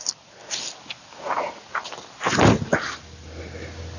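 Footsteps on dry grass as a disc golfer steps into a throw: a few soft rustling steps, then a louder thump about two and a half seconds in as he plants and releases the disc.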